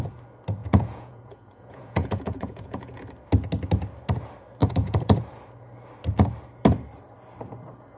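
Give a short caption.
Laptop keyboard being typed on: irregular runs of keystrokes and clicks with short pauses between them, over a steady low hum.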